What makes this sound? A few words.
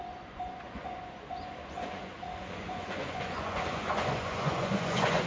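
train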